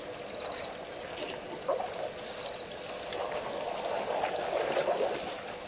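African savanna elephants drinking at a waterhole: water sloshing and dripping as trunks lift it to their mouths, with a few soft knocks. Small birds chirp in short high trills, one about halfway through.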